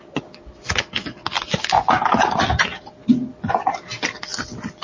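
Trading cards and their plastic holders being handled: a quick run of small clicks, scrapes and rustles, busiest from about a second to three seconds in, with a shorter flurry near four seconds.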